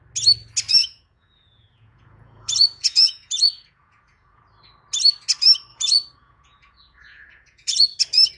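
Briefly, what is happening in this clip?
Crimson sunbird calling.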